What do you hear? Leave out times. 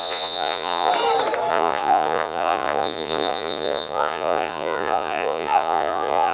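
Many voices talking and calling out at once from football players and coaches on the sideline, none of it clear speech.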